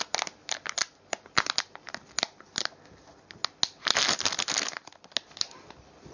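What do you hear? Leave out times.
Plastic snack packaging crinkling and crackling as a bag of long jelly sticks is handled and turned over in the hand. The crackles come in irregular clusters.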